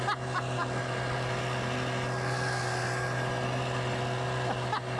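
8 hp outboard motor running steadily at an even pitch, pushing an inflatable boat along. The motor is set too deep, which the owner blames for the boat going slowly.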